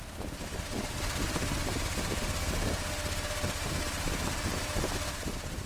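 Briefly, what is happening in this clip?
Small deck-mounted engine of an outrigger fishing boat running steadily under way, a dense low pulsing with a rushing hiss over it. Its loudness swells and eases a few times.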